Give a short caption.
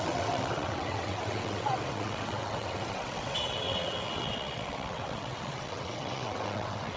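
Dense road traffic of many small motorcycles riding past, their engines running together in a steady rumble.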